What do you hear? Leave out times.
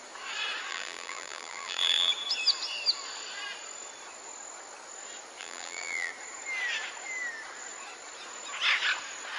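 Forest birds calling over a steady background hiss.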